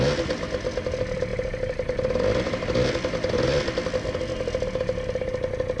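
Honda Dio two-stroke scooter engine running through a Coca-Cola can fitted over the exhaust outlet, a home-made trick to make it sound like a motorcycle. It is revved up and down a few times in the first half, then settles to a steady run.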